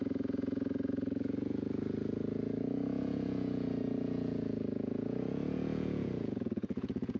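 BMW F650GS motorcycle engine running and being revved as the rider feathers the clutch to creep up a rocky step; the revs rise and fall twice, then drop off near the end.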